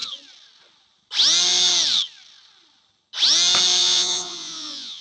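WLtoys F949 Cessna RC plane's electric motor given short bursts of throttle: a high whine that spins up fast, holds for about a second and winds down, twice, with the tail of an earlier run dying away at the start. The second run drops to a lower speed partway before stopping. The repaired speed controller (ESC) is controlling the throttle again.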